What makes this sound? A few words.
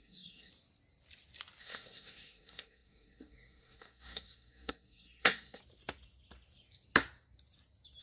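hatchet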